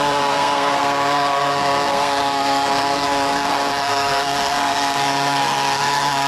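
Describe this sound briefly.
Home-built reed-valve pulse jet engine running continuously with a loud, steady buzzing drone. Its pitch shifts slightly a couple of times.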